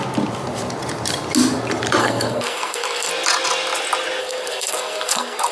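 Irregular light clicks, taps and rubbing of small hard parts being handled, with a sharper knock about one and a half seconds in.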